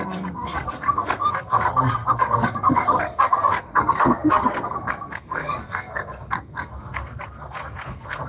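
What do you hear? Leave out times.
Chukar partridges calling.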